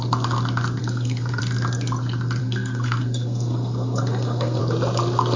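Brewed coffee trickling from a Keurig K-Supreme Plus single-serve coffee maker's spout into a glass mug of coffee, with many small drips and splashes over a low steady hum.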